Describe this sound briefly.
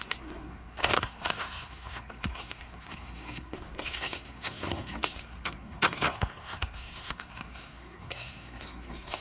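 Pokémon trading cards being handled and slid into thin clear plastic sleeves.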